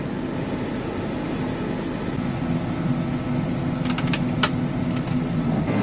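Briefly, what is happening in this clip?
John Deere tractor running steadily under load, heard from inside the cab while it pulls a disc across a field.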